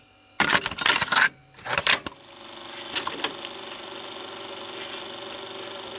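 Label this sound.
clicking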